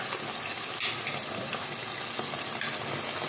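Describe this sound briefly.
Korma gravy sizzling steadily in a hot pan, with a few sharp clicks of utensils against the pan.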